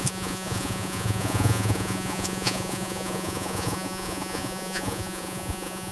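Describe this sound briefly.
Steady low rumble of a motor running, with a few faint clicks.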